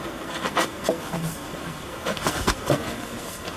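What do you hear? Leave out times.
Steel stovepipe sections of a portable tent wood stove being handled and fitted together, giving a series of short metallic knocks and scrapes.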